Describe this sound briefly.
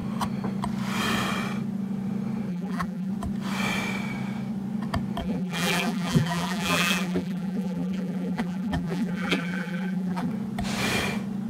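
Hand woodcarving with a semicircular gouge: small clicks and soft scrapes of the steel cutting wood.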